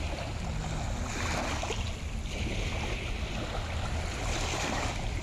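Small sea waves washing against the shore, the wash swelling twice, over a steady low rumble.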